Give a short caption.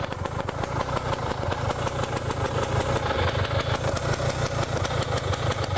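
Yamaha PW80's small single-cylinder two-stroke engine running steadily at idle, freshly rebuilt after a broken piston had locked it up.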